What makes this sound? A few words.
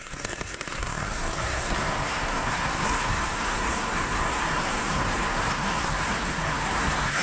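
brush cutter engine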